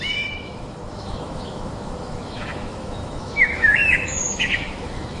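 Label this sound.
songbird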